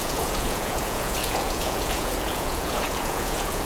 Court-St.-Étienne, Belgique - A rainy day
A morning rain, near a farm called "ferme de Sart". Early in this morning, all is quiet.